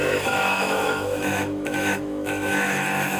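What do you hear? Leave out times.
Bench grinder motor running with a steady hum while an HSS chisel scrapes against a layered wheel blank spinning on its shaft, the grinder being used as a makeshift lathe to turn a belt-grinder wheel.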